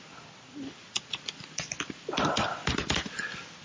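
Typing on a computer keyboard: a short, irregular run of keystrokes starting about a second in.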